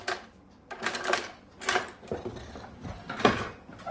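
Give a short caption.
Kitchen utensils clinking and clattering as a hand rummages through a cutlery drawer.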